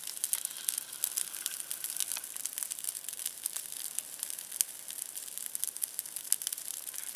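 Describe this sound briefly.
Low ground fire of a back-burn crackling through dry grass and forest litter: a dense, steady stream of small snaps and pops.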